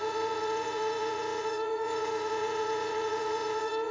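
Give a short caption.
Leslie S2M two-chime locomotive air horn blowing a long, loud two-note chord after a low steady hum.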